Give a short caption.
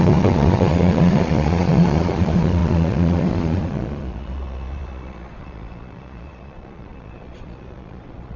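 A Siemens Combino low-floor light-rail train passes close by, its wheels rumbling and clacking over the rails.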